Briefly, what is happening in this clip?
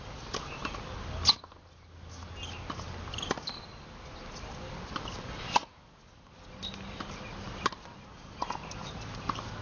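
Tennis racket striking balls in a steady drill.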